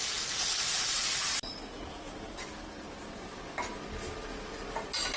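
Corn kernels deep-frying in hot oil, a loud steady sizzle that cuts off abruptly about one and a half seconds in. Then butter melting in a hot iron kadhai gives a fainter sizzle, with a few sharp clicks near the end, the loudest a pair close together.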